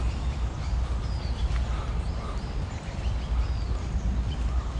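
Outdoor woodland ambience while walking: a low, uneven rumble on the camera microphone with footsteps on a stone path, and a few faint, short bird chirps.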